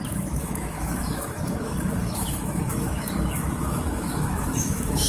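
Outdoor park ambience: a steady low rumble with faint, scattered bird chirps, and a short hiss near the end.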